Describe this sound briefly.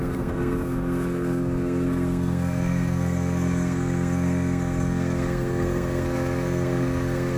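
A boat's engine running at a steady speed, a loud even drone that holds one pitch throughout.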